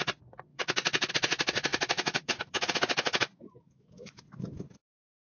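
Rapid, even clicking from a tool being worked on a wooden cage frame, in three runs with short breaks, then a few fainter clicks; the sound stops abruptly shortly before the end.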